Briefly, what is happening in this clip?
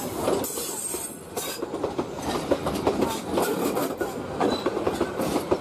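Diesel locomotive passing close by.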